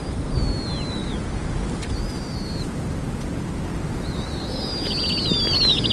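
Snowy owl owlets giving high, thin descending calls while being fed. There are a few single calls at first, then a rapid, chattering run of calls from about halfway through, over a low rumble of wind.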